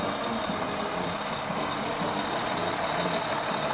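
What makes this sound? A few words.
fire truck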